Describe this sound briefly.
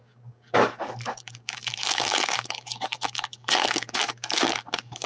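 Foil trading-card pack wrappers and the cardboard box crinkling, rustling and tearing as the box of packs is opened and a pack is ripped open.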